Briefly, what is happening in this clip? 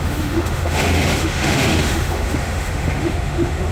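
Chevrolet Blazer RS engine idling with a steady low hum as the SUV creeps slowly back and forth, with a few brief louder bursts of sound.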